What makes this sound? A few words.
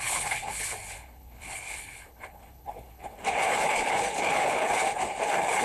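mitre saw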